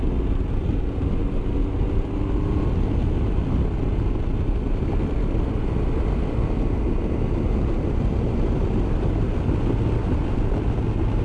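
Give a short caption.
Motorcycle running steadily at road speed, its engine under a heavy rush of wind on the camera microphone.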